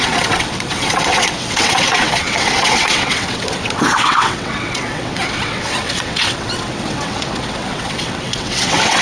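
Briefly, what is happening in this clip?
Lacquered vessel being sanded by hand as it turns on a cord-driven wooden lathe.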